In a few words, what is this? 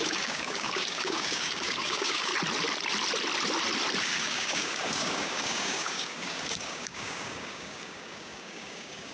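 waves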